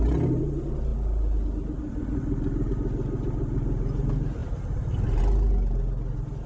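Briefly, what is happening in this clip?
4WD engine running at low revs as the vehicle crawls along a muddy canyon track, heard from inside the cab.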